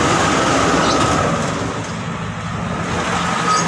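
Steady low rumble and hiss of a running motor vehicle.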